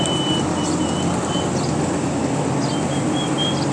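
Steady street background noise with a low traffic hum, and a faint high-pitched tone coming and going in short stretches.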